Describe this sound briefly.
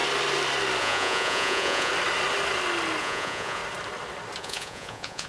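Hoover Decade 80 upright vacuum cleaner running on carpet.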